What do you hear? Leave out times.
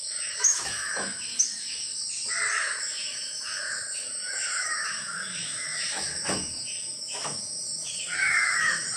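Outdoor ambience of insects chirring steadily and birds calling repeatedly.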